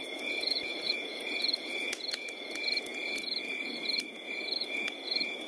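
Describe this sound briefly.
Insects chirping, cricket-like: a steady high trill with chirps repeating in a regular rhythm, over an even lower hiss.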